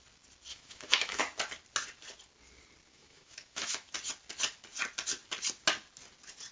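Rider-Waite tarot cards being shuffled by hand: two spells of quick, light card flicks, the first about a second in and the second starting near the middle, with a short pause between.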